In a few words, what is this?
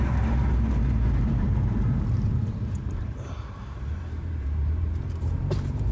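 car interior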